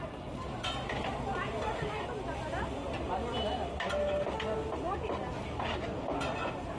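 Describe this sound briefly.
Metal spatulas scraping and clanking on a large flat metal pan as a heap of biryani rice is stirred and tossed, with a soft sizzle underneath. The clanks come irregularly.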